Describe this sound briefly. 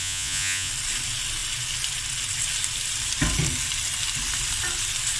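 Chicken drumsticks and thighs sizzling steadily as they brown in their own rendered fat, with no oil added, in a stainless steel pan, while a fork turns the pieces.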